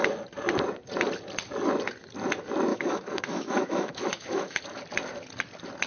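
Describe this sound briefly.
Children imitating underwater sea sounds with classroom materials: a continuous water-like hiss full of irregular small clicks and taps.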